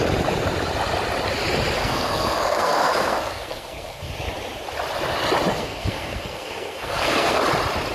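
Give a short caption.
Black Sea waves washing onto the shore.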